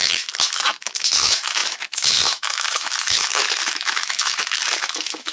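Clear plastic wrap around a pack of comic books crinkling loudly as hands pull and peel it off, with louder rustles about a second and a half and two seconds in.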